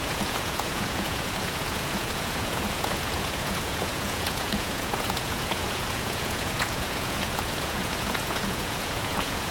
Vialard, Beaumont-en-Diois, France - Beaumont-en-Diois - Pluie
Beaumont-en-Diois (Drôme)
Ambiance d'automne -nuit - Pluie
France métropolitaine, France, 26 October